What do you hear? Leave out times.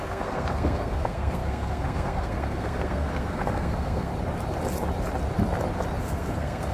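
A 2023 GMC Sierra Denali pickup rolling slowly over gravel, heard from beside a wheel: steady tyre and road rumble with a few short knocks now and then. The owner suspects the knocks come from the rear leaf springs, which have a gap between the leaves and may be shifting.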